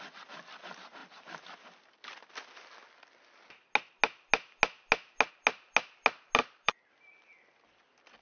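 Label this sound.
hand saw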